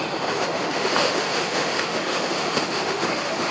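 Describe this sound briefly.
Outdoor forest ambience.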